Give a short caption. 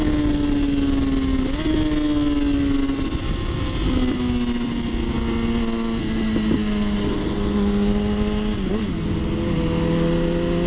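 Suzuki GSX-R1000 inline-four sportbike accelerating hard, its engine note climbing through the gears.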